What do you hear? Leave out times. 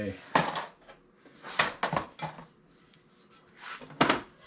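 Metal bicycle parts being worked loose and taken apart by hand.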